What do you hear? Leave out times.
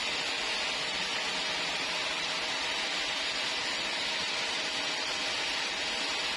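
Sawmill band saw running steadily, its blade sawing through a thick teak slab.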